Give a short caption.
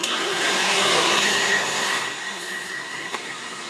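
Electric stand mixer with a wire whisk beating egg whites and cream of tartar.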